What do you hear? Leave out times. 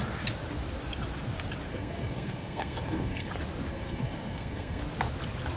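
Insects keep up a steady high-pitched drone. Over it come scattered small clicks and scrapes of a metal spoon in a hand-held bowl as someone eats.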